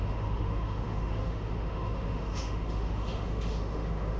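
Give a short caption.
Tram running along its track at speed: a loud, steady low rumble of the wheels on the rails.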